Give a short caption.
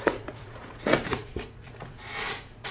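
A cardboard trading-card hobby box being opened and its foil card packs handled.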